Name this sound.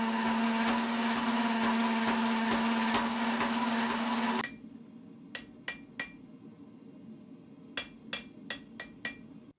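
power hammer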